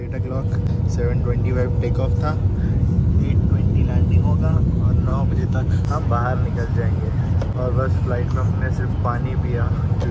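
Jet airliner cabin noise: a steady low engine rumble, with voices talking over it.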